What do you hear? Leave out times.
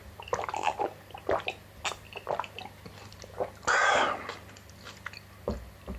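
Close-up eating mouth sounds: chewing with small wet clicks and smacks.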